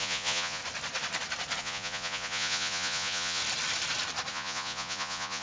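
Ice and salt clattering inside a plastic grocery bag shaken hard and fast, a rapid even rattle of many hits a second. A small bag of cream is being churned into ice cream in the salted ice.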